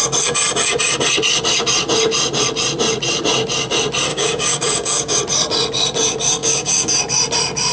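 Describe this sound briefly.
Knife edge being sharpened on a Work Sharp Professional Precision Adjust: the 320-grit abrasive on its swing arm stroked quickly up and down along the blade clamped in its vise, a steady, rhythmic rasping scrape.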